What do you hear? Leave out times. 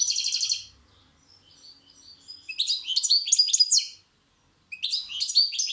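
European goldfinch singing in a cage.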